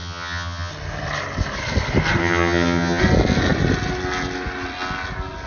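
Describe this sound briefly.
Large-scale RC aerobatic model plane (Pilot RC 330 SV, 2.7 m span) making a low pass.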